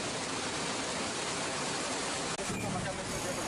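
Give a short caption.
Steady rush of water at a river weir, mixed with wind on the microphone.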